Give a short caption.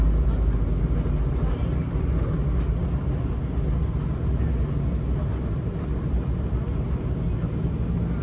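Cabin noise of an Embraer 190 regional jet on final approach and landing.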